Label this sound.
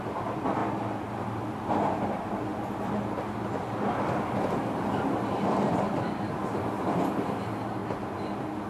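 electric train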